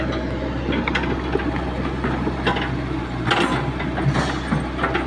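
Hitachi Zaxis 110 excavator's diesel engine running steadily under load, with metallic clatter from the bucket and linkage and a few sharp knocks as the bucket scrapes and pushes red soil.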